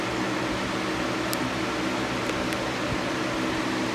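Steady low machine hum with background hiss, broken by a few faint clicks about one and a half seconds in and again near the three-second mark.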